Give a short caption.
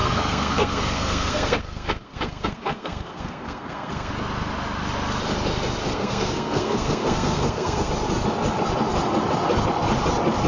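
Vintage heavy vehicles running as they move slowly: a steam traction engine and a diesel ballast tractor, with voices in the background.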